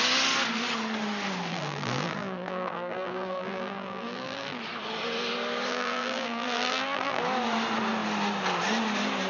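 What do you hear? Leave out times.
Renault 5 GT Turbo's tuned 1.4-litre turbocharged four-cylinder engine at full race effort, its pitch climbing under acceleration and dropping sharply on lift-off and downshifts several times.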